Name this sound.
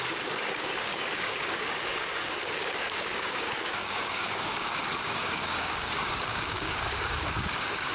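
stream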